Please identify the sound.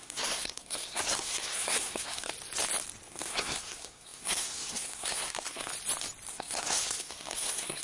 Footsteps in the forest
Just Walking around in the forest :-)
walking, footsteps, grass, leaves, steps, nature, walk, foot, forest